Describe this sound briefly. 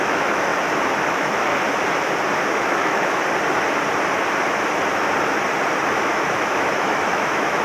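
Mountain stream water rushing steadily, an even hiss with no change.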